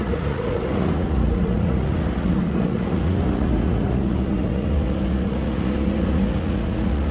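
Motorboat engine running steadily while the boat is under way, a constant hum over the rush of water and wind.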